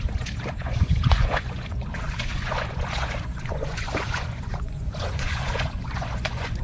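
Bare feet splashing and squelching through shallow water and mud, in irregular steps, over a low steady rumble.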